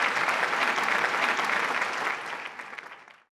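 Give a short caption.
An audience applauding.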